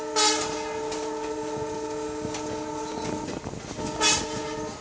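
Passenger train's locomotive horn blown twice, a long blast of about three seconds and then a shorter one of about a second, heard from aboard the moving train. Under it the coaches clatter on the rails, with a couple of sharp knocks.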